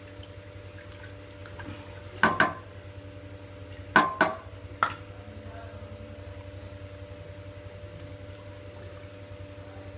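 Four sharp, ringing clanks of a small bowl knocking against a stainless-steel cooking pot between about two and four and a half seconds in, while masala is rinsed off into the water. Faint sloshing of liquid in the pot over a steady low hum.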